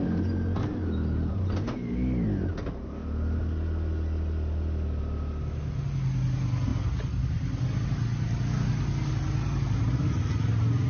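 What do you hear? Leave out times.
Side-by-side UTV engine revving up and down in repeated short bursts while crawling over rocks, with occasional knocks from the tyres and chassis on stone.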